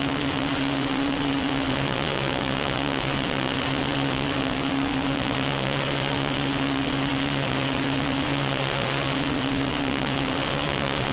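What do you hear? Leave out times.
Brushless electric motor of an RC Cub model plane, heard through its onboard FPV camera: a whine that rises in pitch as it throttles up from the grass for takeoff.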